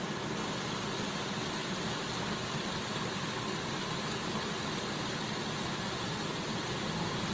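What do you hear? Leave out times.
Water from a stepped stone fountain running down its ledges and splashing into the pool, a steady, even wash of sound.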